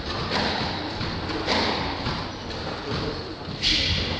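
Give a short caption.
Squash rally.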